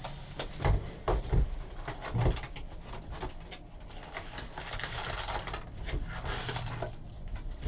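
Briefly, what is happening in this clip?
Plastic wrapper and foil trading-card packs crinkling and rustling as a sealed box of 2014 Topps Archives baseball is opened and its packs are pulled out and laid on a table.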